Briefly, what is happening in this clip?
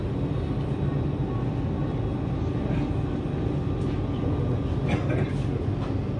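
Busy restaurant room sound: indistinct background chatter over a steady low hum.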